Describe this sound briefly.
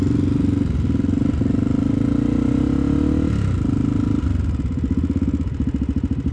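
Motorcycle engine running close to the microphone at low speed, pulling through soft sand, with the revs rising a little in a few short surges of throttle.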